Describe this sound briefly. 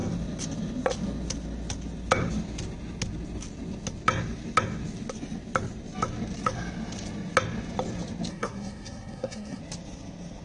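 Peeling and scraping a white radish (mooli) with a knife by hand.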